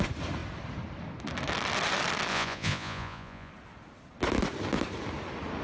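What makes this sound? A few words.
fireworks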